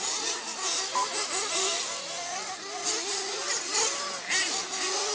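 Several small nitro RC truggy engines revving up and down, their pitch rising and falling, with voices mixed in.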